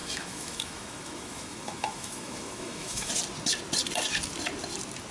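Spatula scraping thick cream out of a glass bowl, with faint scattered clicks and taps of the spatula against the glass. A flurry of sharper taps comes a little past the middle.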